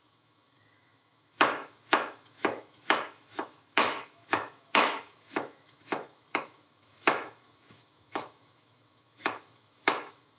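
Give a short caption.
Chef's knife cutting ginger slices into strips on a wooden cutting board.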